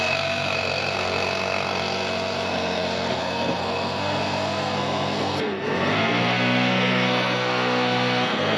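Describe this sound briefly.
Leaf vacuum loader's engine running loudly with an uneven, wavering pitch.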